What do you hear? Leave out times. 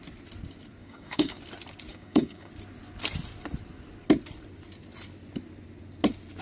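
Hatchet chopping into a gnarled wooden tree stump.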